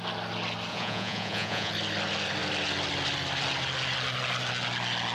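North American P-51 Mustang flying by, its Packard-built Merlin V-12 engine and propeller giving a steady, loud drone whose pitch falls slightly as it passes.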